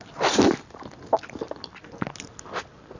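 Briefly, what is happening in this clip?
Close-miked eating of a soft tiger-skin roll filled with pork floss and chicken cutlet.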